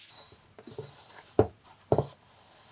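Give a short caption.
Metal spatula spreading whipped cream over a cake: soft wet scrapes and smears with irregular light clicks and taps.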